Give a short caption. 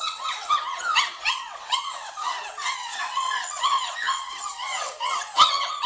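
A litter of seven-week-old Samoyed puppies whining and yelping together.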